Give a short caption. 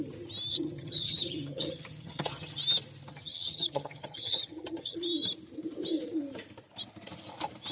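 Domestic pigeons cooing over and over, low repeated notes, with scattered light taps of beaks pecking at seed grain. Short high chirps from other birds come in now and then.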